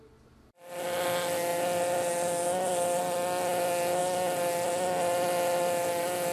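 Pneumatic air scribe buzzing steadily as its vibrating stylus chips rock matrix away from fossil bone. It starts about half a second in.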